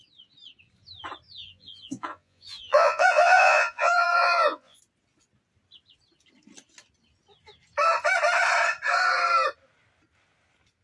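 A rooster crowing twice: two loud, drawn-out crows about two seconds each, the first about two and a half seconds in and the second about seven and a half seconds in. Short faint chirps come before the first crow.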